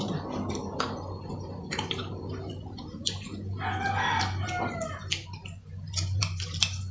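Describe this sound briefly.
Mukbang eating sounds.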